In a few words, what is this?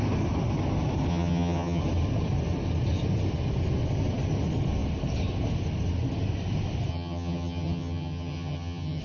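train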